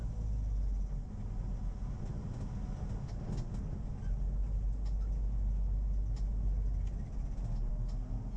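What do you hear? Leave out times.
1970 Toyota FJ40 Land Cruiser's inline-six engine running, heard from inside the cab.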